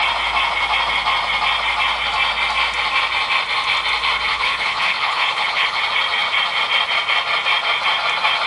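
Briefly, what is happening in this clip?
Model railroad freight cars rolling along the track: a steady rattling clatter of small wheels on the rails, even throughout.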